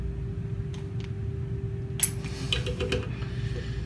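Click-type torque wrench being adjusted and handled: a few light metallic clicks, with a sharper click about four seconds in. A faint steady hum runs underneath.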